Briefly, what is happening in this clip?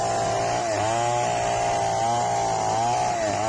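Old two-stroke chainsaw with a long bar running under load while ripping lengthwise through a teak plank. The engine note wavers up and down as the chain bites into the wood.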